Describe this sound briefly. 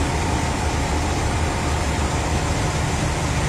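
Combine harvester running while its unloading auger pours wheat grain into a tractor trolley: a steady machine drone with a constant whine over it.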